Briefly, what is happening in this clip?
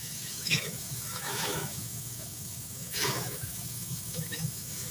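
Picanha and ribeye steaks sizzling steadily on a grill grate over an open fire, with a few short clacks and scrapes of metal tongs as the steaks are turned.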